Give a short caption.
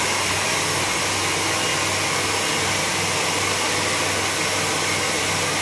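Handheld hair dryer blowing steadily on a client's hair, running without a break.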